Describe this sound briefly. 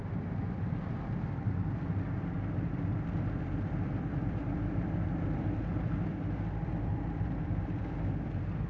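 Steady noise inside a vehicle driving on a rain-soaked road: the engine running and tyres on wet tarmac, with rain on the vehicle.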